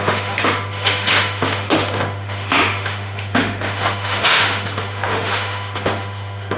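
Foam and wooden model aircraft parts being handled and set down on a wooden table: a scattered series of light knocks and clatters, with a steady low hum underneath.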